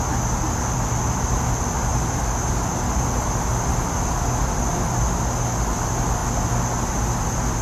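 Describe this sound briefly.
Outdoor insect chorus, such as crickets, making a steady high-pitched drone that does not change, over a faint low background rumble.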